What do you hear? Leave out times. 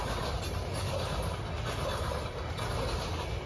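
Covered hopper cars of a freight train rolling past: a steady, loud rumble of steel wheels on the rails, with scattered clacks of wheels over rail joints.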